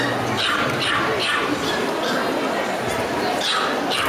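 A dog yipping and barking in short, sharp calls, about four in the first second and a half and one more near the end, over the chatter of a crowd in a large hall.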